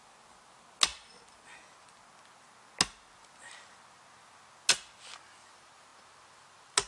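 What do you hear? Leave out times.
Axe chopping wood.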